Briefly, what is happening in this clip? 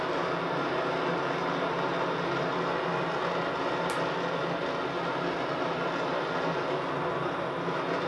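Gas blowtorch flame hissing steadily as it melts sugar cubes into running caramel.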